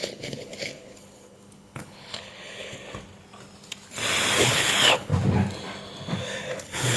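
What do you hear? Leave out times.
Fingers rubbing and pressing on the plastic case of a freshly glued flashlight battery pack.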